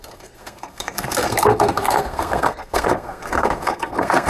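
Thin clear plastic packaging film crinkling and rustling as it is handled, in irregular crackles with a few louder ones.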